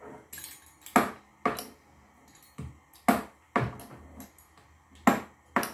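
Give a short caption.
Metal pizza-cutter wheel knocking on the countertop as it is pressed through a rope of dough.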